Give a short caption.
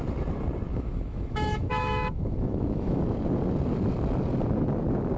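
Motorcycle riding at speed along a highway, with steady wind and engine noise, cut by horn honks.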